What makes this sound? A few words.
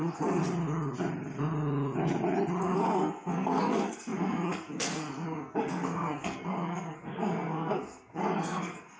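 dog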